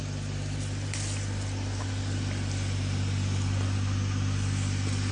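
Steady low machine hum made of several fixed low tones, swelling slightly in the middle, with a faint click about a second in.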